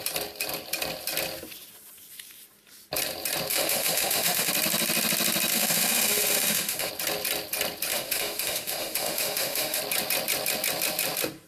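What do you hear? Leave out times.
Juki DU-1181N walking-foot industrial sewing machine, driven by a servo motor, stitching through leather and upholstery fabric. It runs in several bursts of rapid, even needle strokes.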